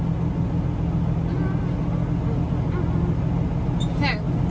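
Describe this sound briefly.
Semi-truck's diesel engine idling steadily, a low even hum heard from inside the cab.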